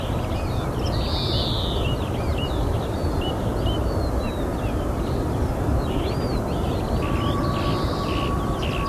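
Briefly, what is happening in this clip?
Small birds singing and chirping over a steady low outdoor rumble.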